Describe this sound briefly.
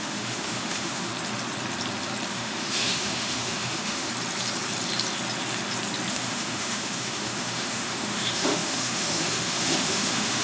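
Food frying in hot oil: a steady sizzle that grows gradually louder, with a few sharp clicks.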